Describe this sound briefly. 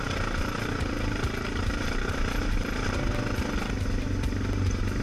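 Dual-sport motorcycle engine running under load as it climbs a rough, rocky trail, heard as a steady, uneven rumble from the bike.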